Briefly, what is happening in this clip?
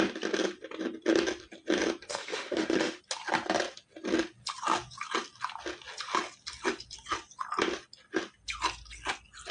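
A person biting and chewing crumbly white chunks of carbonated ice, a quick, close run of crunches throughout.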